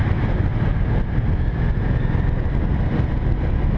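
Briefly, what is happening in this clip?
Motorcycle riding noise heard from a camera on a moving cruiser: a steady low engine rumble mixed with wind on the microphone.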